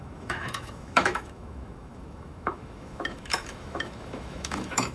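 Tableware at a meal: cutlery clinking against bowls and plates in a string of light, scattered clicks, about eight to ten over a few seconds.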